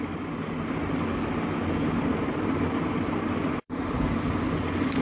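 Steady low hum and hiss of background room noise, broken by a split-second dropout to silence just under four seconds in, with a faint click about a second later.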